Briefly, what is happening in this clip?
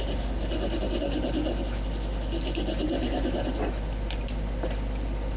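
Coloured pencil shading rapidly on paper.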